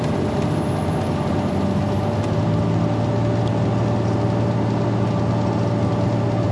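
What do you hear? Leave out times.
Inside a 2012 Gillig Low Floor transit bus moving at highway speed: a steady drone of engine and drivetrain mixed with road and tyre noise.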